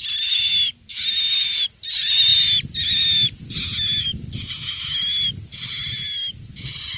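Young myna (fledgling sáo) held in the hand, giving a string of harsh, rasping calls, each under a second, about one a second.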